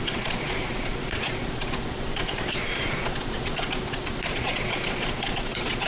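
Computer keyboard keys being typed: irregular strings of keystroke clicks as a command is entered in the Windows command prompt.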